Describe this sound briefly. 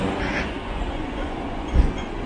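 Hong Kong double-decker electric tram running along its street rails, heard from on board: a steady rumble with a few short low thumps.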